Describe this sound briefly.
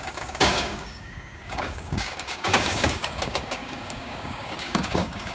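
Autocar ACX natural-gas refuse truck's Amrep HX-450 automated side-loader arm lifting a recycling cart, tipping it over the hopper and setting it back down, with the truck's engine and hydraulics running.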